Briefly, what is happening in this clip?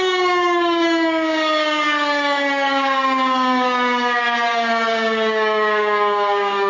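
E57 electromechanical fire-brigade siren on a roof mast, sounding for the monthly siren test.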